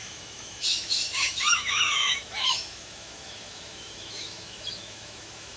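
Sun conure screeching: a string of loud, harsh calls starting about a second in and lasting about two seconds.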